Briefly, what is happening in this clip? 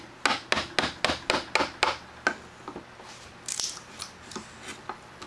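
Wood chisel chopping and splitting waste out of a lap joint.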